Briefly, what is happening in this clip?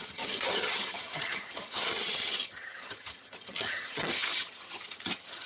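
Hands packing a cardboard box: cardboard scraping and crinkling, with rips of tape pulled off the roll to bind the box.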